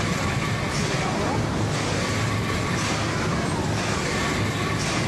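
Paddle steamer under way: the steam engine and paddle wheels churn in a steady rhythm of about one beat a second over a constant low hum.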